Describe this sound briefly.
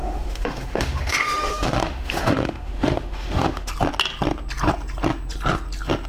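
Close-miked crinkling and crackling of clear wrapping being handled and peeled off red, bead-filled jelly sweets: dense, irregular, sharp clicks throughout.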